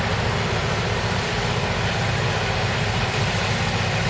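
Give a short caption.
KiHa 58 diesel railcar's engine running steadily with a low hum as the car pulls slowly out of the depot.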